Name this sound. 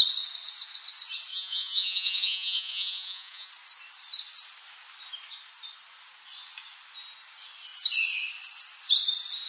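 birdsong and waves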